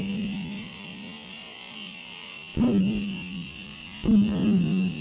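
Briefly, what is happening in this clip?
Pressurized aerosol can rupturing inside a water-filled pressure test chamber: a loud hiss of escaping propellant that fades slowly.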